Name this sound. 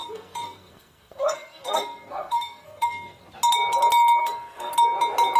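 animal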